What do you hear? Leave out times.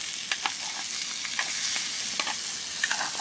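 Bacon sizzling in a metal pan over a campfire.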